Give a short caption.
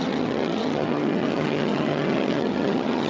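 Midget race car engines running on a dirt oval, their pitch wavering up and down as the cars circle.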